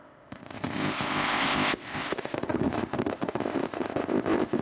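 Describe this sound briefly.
Fireworks display.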